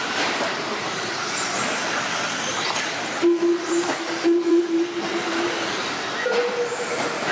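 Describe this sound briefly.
Several electric 1/10-scale modified RC buggies racing on a dirt track: high-pitched motor whines rising and falling over a dense noise of tyres on dirt.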